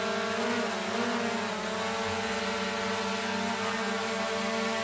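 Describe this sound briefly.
DJI Mavic-series quadcopter drone hovering, its propellers giving a steady buzzing hum.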